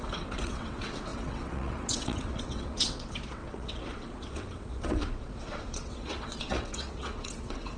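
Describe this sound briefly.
A person chewing and eating soft food (meatloaf, mashed potatoes and steamed vegetables) close to the microphone, with small mouth sounds and scattered short clicks over a low steady hum.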